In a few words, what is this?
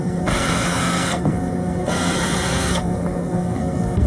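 drill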